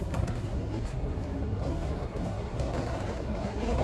Olsztyn, Pociąg - Inside train passing through Olsztyn
Short trip from Central Station to West Station inside Olsztyn city.